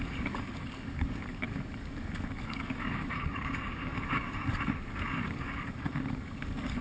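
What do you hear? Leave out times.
Kayak paddle strokes and water splashing and lapping along the hull, over a steady low rumble of wind on the microphone.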